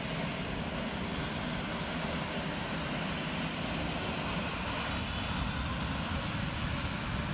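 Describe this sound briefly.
Jet airliner engines running loud and steady.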